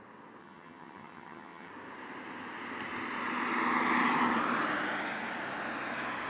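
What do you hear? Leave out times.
Aircraft flying over.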